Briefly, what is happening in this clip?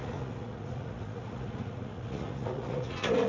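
Maytag electric dryer's sheet-metal drum clanking and scraping as it is pulled out of the cabinet and set down.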